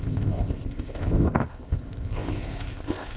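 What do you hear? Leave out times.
Water splashing and irregular knocks and rustles as a hooked trout is played beside an inflatable raft and scooped into a landing net, over a low rumble of wind on the microphone.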